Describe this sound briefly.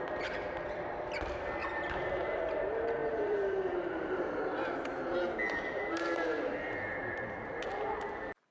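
Sound of an indoor volleyball match in a large hall: players shouting and calling, with several sharp hits of the ball and scuffs on the court floor through the steady crowd hum.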